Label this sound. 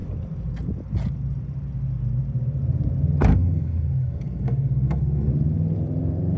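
car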